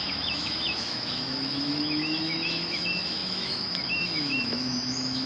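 Steady high-pitched trill of insects, with a few short bird chirps over it and a low hum that slowly rises and falls.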